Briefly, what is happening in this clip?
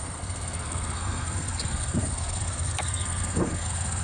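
Norfolk Southern diesel locomotive approaching at the head of a double-stack container train: a steady low engine drone.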